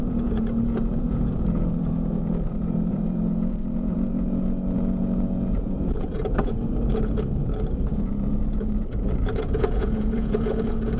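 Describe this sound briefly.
Volvo 244 rally car's engine heard from inside the cabin, working hard at speed on a gravel stage, its pitch stepping up and down again and again as the driver shifts gears and comes on and off the throttle. A few short bursts of louder noise from the rough gravel road come through the body.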